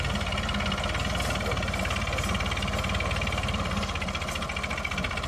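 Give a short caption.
Massey Ferguson 240 tractor's three-cylinder diesel engine running steadily with a fast, even firing beat while it moves a heavily loaded trolley.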